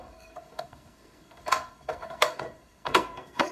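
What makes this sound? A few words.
tool case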